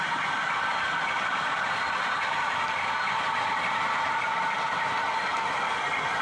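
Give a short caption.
Model trains running on a layout.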